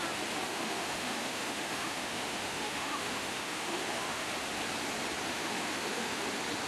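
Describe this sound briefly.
Waterfall cascading down a terraced rock face into a stream, a steady, even rush of water.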